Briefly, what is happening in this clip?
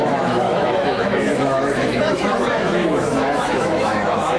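Many people talking at once in a church sanctuary: a steady hubbub of overlapping conversations with no single voice standing out.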